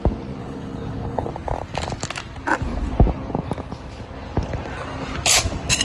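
Kittens scuffling and playing, giving scattered soft clicks, taps and scratchy noises. A dull thump comes about halfway, and a loud, short rasping noise comes about two-thirds through.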